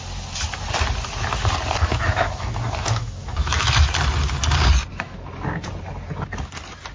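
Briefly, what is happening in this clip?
Metal spoons and forks clinking and clattering against each other as they are dropped and set into a bowl of water.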